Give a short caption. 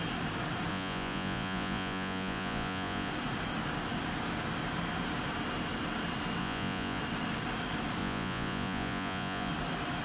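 Steady running noise of dairy processing plant machinery: a constant rushing drone with a couple of faint steady hum tones under it.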